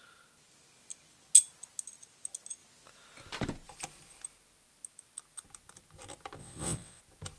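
Small hard parts clicking as a bit-holder clip is handled, then a Hilti cordless drill-driver running in short bursts, driving the screws that fasten the clip on.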